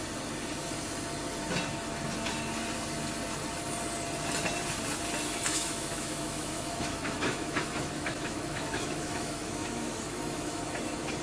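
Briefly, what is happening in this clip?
Excavator's diesel engine running steadily.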